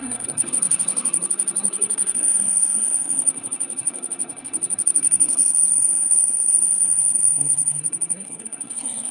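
Metal lathe turning a steel gear shaft while the tool bit cuts it, giving a steady high-pitched squeal over the lathe's running noise.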